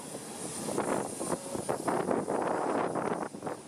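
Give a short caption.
Jet airliner's engines running on the apron: a dense, noisy rush that swells and dips, with a thin high whine above it.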